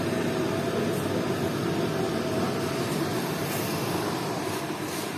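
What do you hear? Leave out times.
Steady low rumbling background noise with a faint hum running through it.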